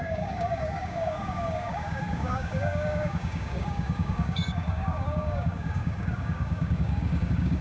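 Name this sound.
police siren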